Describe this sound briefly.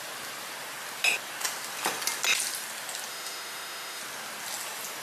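Ceramic and glass dishes knocking and clinking on a kitchen counter as food is plated: a handful of short knocks.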